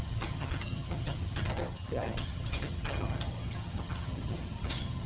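Air hockey puck being hit back and forth with mallets, clacking off the table's rails in quick, irregular knocks over a steady low hum.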